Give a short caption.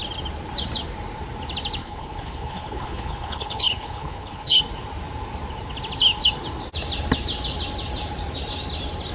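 Small birds chirping and trilling.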